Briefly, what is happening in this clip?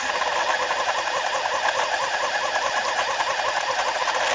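SeeMeCNC Orion delta 3D printer's stepper motors whirring as the print head moves, sped up so the motor whine comes out as a high, rapidly warbling tone over a steady hiss.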